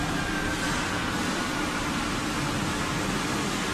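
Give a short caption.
Three-spindle CNC wood router running, its spindles cutting into a wooden door board with a steady loud hiss.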